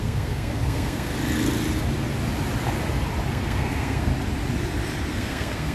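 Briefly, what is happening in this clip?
Steady outdoor street noise: a low rumble of passing road traffic mixed with wind buffeting the microphone.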